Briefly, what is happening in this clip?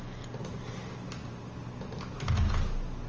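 Computer keyboard typing in short bursts.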